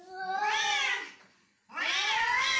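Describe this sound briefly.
Two domestic cats in a face-off yowling angrily.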